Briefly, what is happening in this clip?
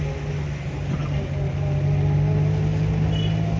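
Vehicle engine running and tyres on a wet road, heard from inside the moving vehicle.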